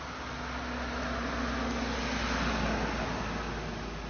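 A motor vehicle passing: a steady engine hum that grows louder to a peak about three seconds in, then fades.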